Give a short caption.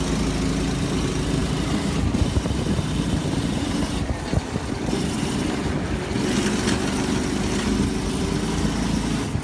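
Go-kart's small single-cylinder gas engine running as the kart drives along, its pitch rising and falling as it speeds up and slows.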